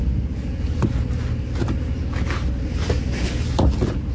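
A few scattered sharp knocks and taps, the loudest about three and a half seconds in, over a steady low rumble.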